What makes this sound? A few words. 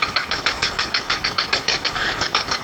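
stylus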